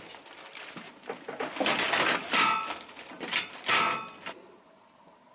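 Plastic film wrapping on an ironing board rustling and crinkling as it is handled, with two sharper, louder crackles or squeaks about two and a half and three and a half seconds in. It stops abruptly near the end, leaving only a faint background hum.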